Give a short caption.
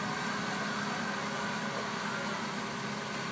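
Ford 7740 tractor's diesel engine running steadily while dragging a weight-transfer sled.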